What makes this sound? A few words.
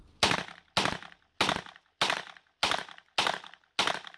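rifle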